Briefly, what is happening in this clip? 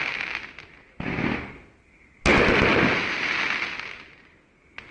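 Fireworks going off.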